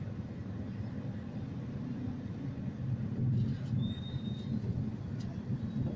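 Low rumble of idling engines and slow street traffic heard from inside a car, with a louder swell about three and a half seconds in followed by a brief high squeal.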